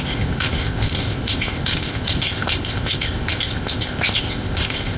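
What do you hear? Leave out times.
Domestic tabby cat eating a sausage held in front of its mouth.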